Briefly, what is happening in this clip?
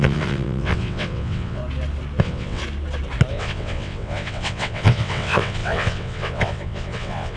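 Futnet ball being kicked, headed and bouncing on a clay court.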